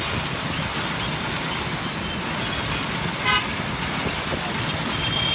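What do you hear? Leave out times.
Bus engine and busy road traffic making a steady low rumble.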